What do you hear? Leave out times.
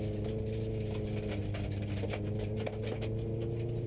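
Subaru rally car's flat-four engine heard from inside the cabin, running steadily under load on a gravel road, with scattered sharp clicks and rattles.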